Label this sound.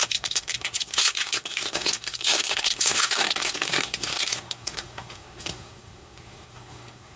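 foil wrapper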